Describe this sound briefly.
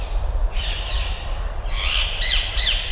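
Woodland birds calling.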